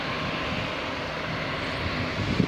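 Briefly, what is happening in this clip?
Airliner engines running with a steady rushing roar.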